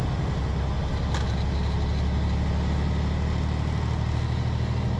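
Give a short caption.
Semi truck's diesel engine running steadily, heard inside the cab while driving, with a low drone.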